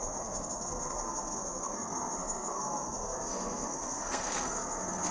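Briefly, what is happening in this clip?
Insects trilling in a steady high-pitched chorus, over a faint wash of woodland background noise.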